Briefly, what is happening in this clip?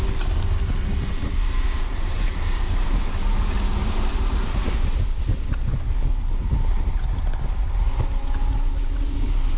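2007 BMW 328i's 3.0-litre inline-six heard from inside the cabin under hard track driving, its pitch rising and falling with throttle, shifts and braking.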